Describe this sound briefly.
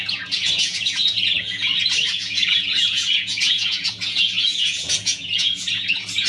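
Clearwing budgerigars chattering and chirping in a continuous, busy stream.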